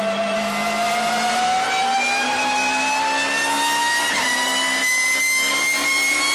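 Race car engine heard from inside the cockpit, accelerating in one gear, its pitch climbing slowly and steadily with no gear change.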